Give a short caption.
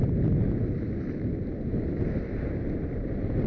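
Wind rushing and buffeting over the microphone of a camera on a skier running downhill, with skis scraping over packed, tracked piste snow.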